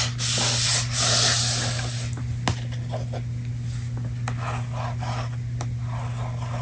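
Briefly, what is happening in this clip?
Hands rubbing and scratching the paper of a book: a string of short, crisp strokes.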